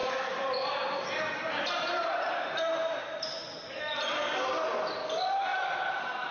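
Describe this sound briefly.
Basketball bouncing on a hardwood gym floor during live play, with players' and spectators' voices echoing in the gymnasium.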